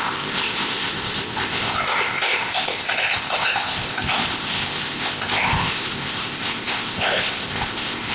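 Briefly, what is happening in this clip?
Rice sizzling as it fries in a cast-iron skillet, while wooden spatulas stir, spread and press it against the pan with repeated knocks and scrapes.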